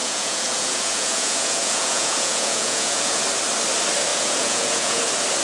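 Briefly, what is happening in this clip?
Osaka Monorail train passing overhead on its concrete guideway, a steady rushing hiss from its rubber tyres on the rain-wet beam with a faint motor whine early on.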